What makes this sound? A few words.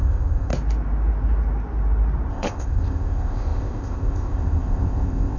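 plastic parts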